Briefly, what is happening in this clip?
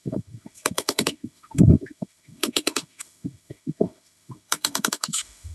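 Three quick runs of sharp clicks, five or so in each, with duller knocks and thuds in between.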